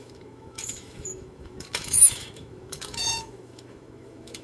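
Clear plastic clothes hangers sliding along a metal clothing rack as garments are pushed aside: three short bursts of hooks scraping and clicking on the rod, the loudest about two seconds in.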